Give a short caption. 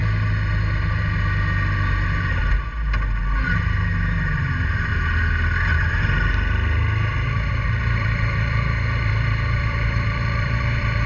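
Honda Transalp 650's V-twin engine running steadily under way.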